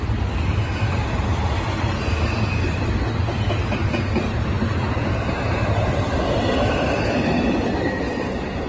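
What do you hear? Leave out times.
Double-stack intermodal container cars rolling past: a steady rumble of steel wheels on rail, with short faint wheel squeals now and then.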